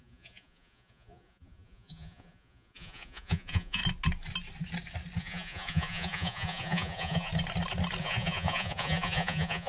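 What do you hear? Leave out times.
Wire whisk beating egg yolks and sifted cornstarch in a glass Pyrex measuring jug for the corn custard cream: fast scraping and rattling in two long loud spells, with a quieter spell of powder being sifted in between.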